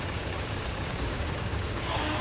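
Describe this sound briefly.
Heavy truck's diesel engine running steadily at low revs as it slowly hauls a low-loader trailer carrying a train car.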